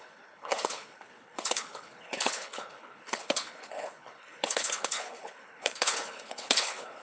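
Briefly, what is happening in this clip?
Metal frame of a hanging punching bag knocking and rattling at a bolted joint as the bag is hit and shakes the whole stand.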